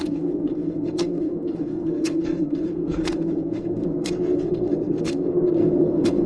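Clock ticking, a sharp tick about once a second with fainter ticks between, over a steady low drone in the film's score.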